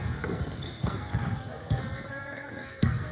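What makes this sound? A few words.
basketball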